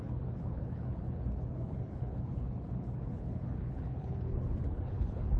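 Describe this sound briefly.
Steady low drone of a coastal cement carrier's engine as the ship passes across the harbour.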